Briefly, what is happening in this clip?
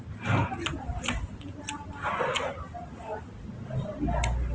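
Baby macaque chewing and sucking on an orange segment: faint, irregular wet smacks and crisp little clicks.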